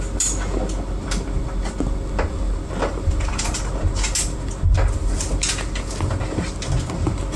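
Two kittens tussling on cloth: scattered soft rustles and small clicks, irregular and faint, from their paws and bodies moving on the fabric. A dull thump about four and a half seconds in is the loudest sound.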